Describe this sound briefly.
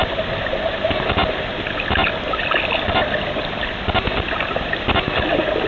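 Muffled underwater sound picked up by a camera in a waterproof housing: a steady low hiss of water with scattered faint clicks and ticks.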